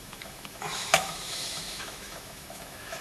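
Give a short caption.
Scattered small clicks, taps and rustles of hands handling and positioning capacitors on a loudspeaker crossover circuit board.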